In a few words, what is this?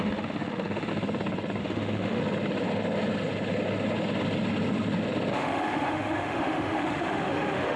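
helicopter, rifle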